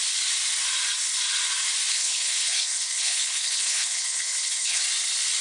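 Belt grinder's abrasive belt grinding the profile of a layered steel damascus knife blade: a steady hiss with small swells as the steel is worked against the belt.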